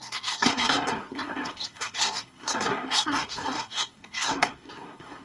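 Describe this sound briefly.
Metal spatula scraping and stirring besan (gram flour) roasting in oil in a metal kadhai: repeated rasping strokes against the pan. The besan is being roasted until it releases its oil.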